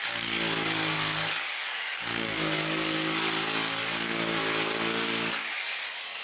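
Angle grinder fitted with a reciprocating power-chisel attachment, its cam driving the gouge in rapid blows as it carves a hollow in a block of wood. The rapid hammering comes in two long stretches with a short break between them over the steady motor noise, and the sound fades out near the end.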